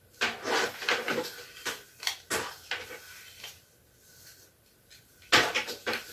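Flat iron being handled while straightening hair: a quick string of light clacks, knocks and rustles lasting about three seconds, then another short run of them near the end.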